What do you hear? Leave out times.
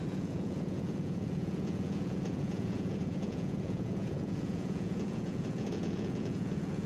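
A motorcycle engine runs steadily while riding, with rushing wind noise on the microphone.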